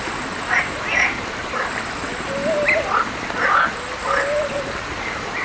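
European bee-eaters calling: short, liquid chirps repeated irregularly, several a second at times.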